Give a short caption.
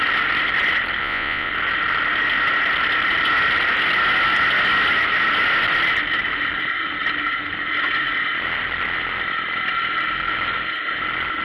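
Race car's engine running hard under racing load, heard from inside its stripped, roll-caged cabin.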